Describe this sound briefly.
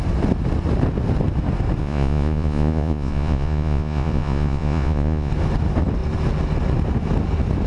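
Motorcycle engine running steadily while riding along a road, with wind rushing over the microphone.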